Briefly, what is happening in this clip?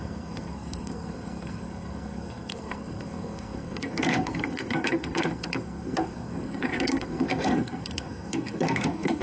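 Metal padlocks clicking and rattling against a steel hasp as they are handled and set.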